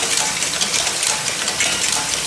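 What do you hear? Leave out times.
Automatic metal zipper slider inserting machine running, making a fast, continuous mechanical clatter of rapid clicks and rattles.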